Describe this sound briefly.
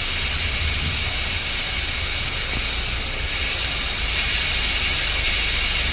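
Air hissing steadily out of the opened air-release valve on a water filter housing, bleeding trapped air as the housing fills under mains pressure after a cartridge change.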